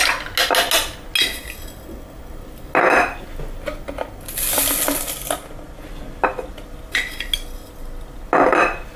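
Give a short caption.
Utensils clinking and knocking against dishes during kitchen work, with two sharper knocks and two short hissing sounds in between.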